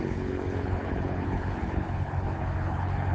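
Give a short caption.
Single-engine propeller plane's piston engine at takeoff power, a steady low drone as it rolls down the runway and climbs away.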